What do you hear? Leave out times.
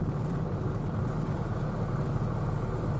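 Tractor engine running steadily as the tractor drives along, heard from inside its cab.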